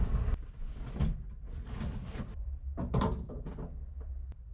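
Land Rover's engine running, heard from inside the cab, cut off abruptly about half a second in. It gives way to a low hum with scattered knocks and clunks, door-like, the loudest about three seconds in.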